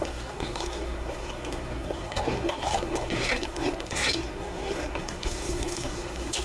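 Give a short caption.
Mouth biting and chewing chunks of freezer frost.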